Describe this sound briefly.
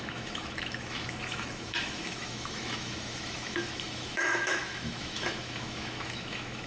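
Close-miked eating sounds.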